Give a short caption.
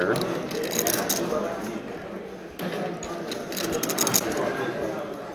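Murmured background conversation, with poker chips clicking again and again as a player shuffles a stack of them in his hand.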